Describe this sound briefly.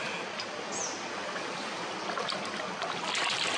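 A monkey wading and swimming in a river: water swishing steadily.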